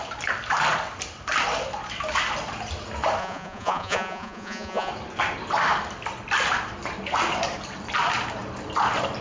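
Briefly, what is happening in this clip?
Water poured from a bucket into a washi papermaking vat.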